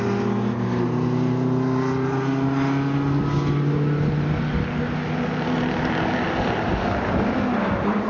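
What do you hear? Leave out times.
Several Funyo sport-prototype race cars running at racing speed, their engines rising through the gears and falling away on braking, with the notes of more than one car overlapping as they pass.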